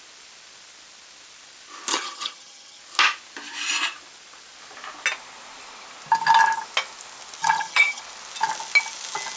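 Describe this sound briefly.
Diced carrot and ham frying in a nonstick pan, with a wooden spatula stirring, scraping and tapping against the pan.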